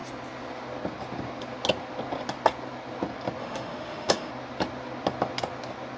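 Irregular light metallic clicks and ticks as a wide flat blade is worked in the needle-and-seat fitting of a Marvel Schebler carburetor body, threading the seat in. A faint steady hum runs underneath.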